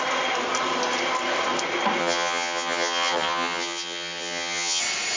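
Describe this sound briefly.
Thin jets of water spraying and pattering down from many points inside a large flanged steel pipe end, a steady rushing sound over a constant machine hum.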